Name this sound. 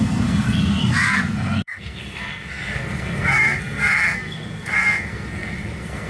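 animal calls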